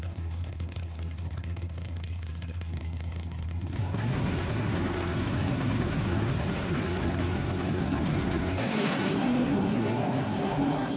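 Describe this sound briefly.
Drag-racing pickup truck's engine holding a steady low note on the starting line.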